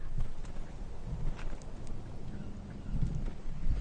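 Wind buffeting the microphone: an uneven low rumble, with a few faint clicks over it.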